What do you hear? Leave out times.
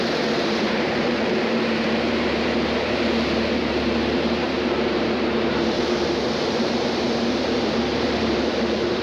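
Trains rolling along the platform tracks: a steady rumble of wagons and wheels on rails with a low steady hum.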